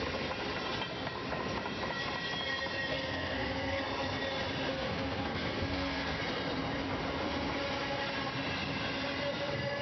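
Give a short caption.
A container freight train rolling past, its wheels clicking over the rail joints while squealing tones rise and fade over the steady rumble.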